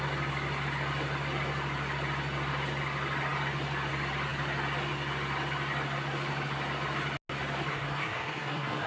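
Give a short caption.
Borewell drilling rig and its diesel-driven air compressor running steadily: a constant low engine hum under a continuous hiss of air and water blowing out of the bore.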